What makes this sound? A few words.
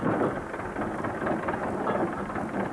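tractor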